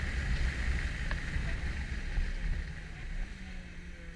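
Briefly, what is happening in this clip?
Mazda2's 1.5-litre four-cylinder heard from inside the cabin, its revs rising and falling as the car is driven hard through corners.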